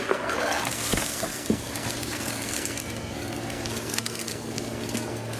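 Wood cracking and splintering as a tree is felled, with a rush of high hiss about a second in. Under it a steady low motor hum runs on after the cracks die away.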